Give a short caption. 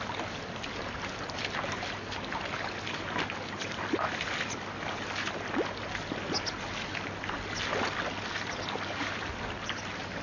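Shallow, stony river trickling.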